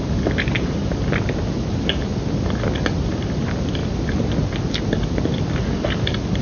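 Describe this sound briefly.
Steady faint room noise with scattered small, sharp clicks and ticks.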